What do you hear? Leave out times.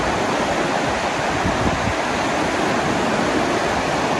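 The Ganges, a swift Himalayan mountain river, rushing over a shallow stony bed: a steady, even rush of water.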